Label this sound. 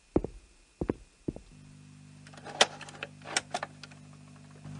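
knocks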